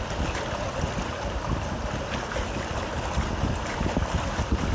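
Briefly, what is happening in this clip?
A paddle steamer moving through river water, with water rushing and splashing steadily alongside. Wind buffets the microphone.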